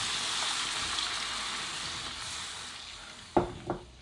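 Mapo sauce of TVP sizzling in a hot pan just after water has been poured in, the hiss slowly dying down as the water takes up the heat. Near the end a wooden spoon knocks twice against the pan.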